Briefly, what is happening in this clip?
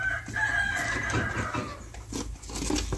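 Animal calls.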